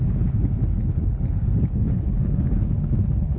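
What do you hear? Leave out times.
Wind buffeting the microphone in the open cockpit of a Mazda MX-5 NC at speed, over its four-cylinder engine under load.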